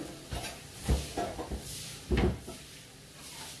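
Njangsa sauce sizzling in a frying pan on a gas stove, with a steady hiss. Several dull knocks break in, the loudest about a second in and again near two and a half seconds.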